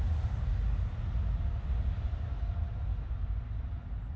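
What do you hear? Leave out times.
NJ Transit electric passenger train, a locomotive hauling bilevel coaches, passing on the next track.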